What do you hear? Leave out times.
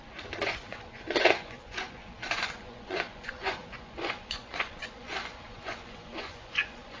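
Someone eating.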